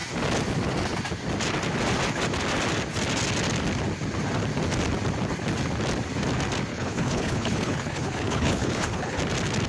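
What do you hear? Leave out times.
Wind rushing over the microphone at the open window of a fast-moving express train, over the steady running rumble of the coach on the track.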